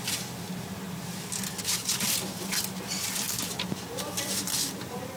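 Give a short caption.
A savannah monitor moving about on newspaper: faint, irregular taps, scratches and paper crinkles from its claws and snout, over a steady low hum.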